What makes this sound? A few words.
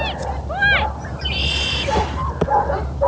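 animal call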